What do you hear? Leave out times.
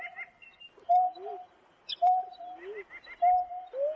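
Greater painted-snipe calling the flock.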